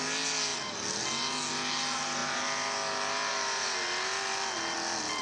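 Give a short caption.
Mud-racing pickup truck's engine revving hard at high rpm through the course.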